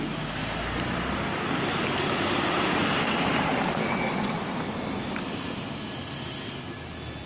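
Rumbling noise of a passing engine, swelling to a peak about three and a half seconds in and then slowly fading.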